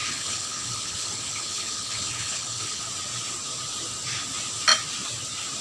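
Steady background hiss with one sharp clink of a metal spoon against a ceramic bowl about four and a half seconds in, as someone eats.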